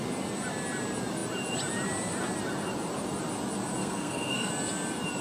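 Electric motor and propeller of a Carbon-Z T-28 model plane running at low throttle as it taxis: a faint whine that drifts slowly up and down in pitch over a steady hiss, with a constant high thin buzz throughout.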